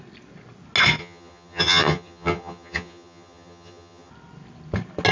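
Metal spoon clinking and scraping against a plate: a few short separate knocks, the loudest about a second in, and a quick pair near the end.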